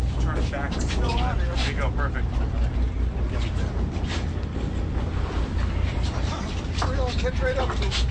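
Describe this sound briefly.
A charter boat's engine running steadily under deck activity.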